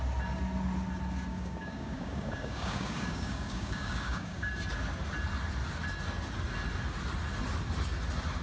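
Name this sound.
freight train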